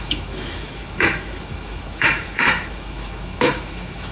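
A metal spoon clinking against a stainless steel bowl while food is scooped out: about five sharp, uneven clinks, the loudest near the middle.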